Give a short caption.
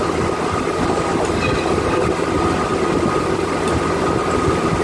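Steady mechanical hum with a faint constant high whine, unbroken throughout.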